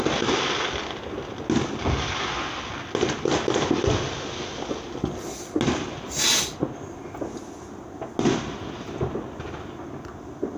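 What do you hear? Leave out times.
Aerial fireworks going off.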